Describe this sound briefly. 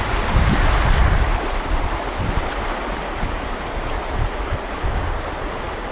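Shallow river running over rocks, a steady rushing hiss.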